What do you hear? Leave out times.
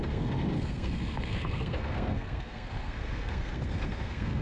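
Mountain bike riding a dirt trail: wind buffeting the microphone over the rumble of knobby tyres on dirt and the rattle of the bike.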